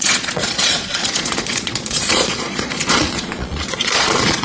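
A Panini Chronicles football card pack's wrapper being crinkled and torn open by hand, in several irregular bursts of crackling.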